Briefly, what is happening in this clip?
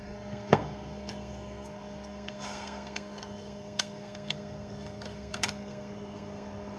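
Sharp plastic clicks and taps as a Nokia phone's circuit board and plastic housing frame are handled and fitted together.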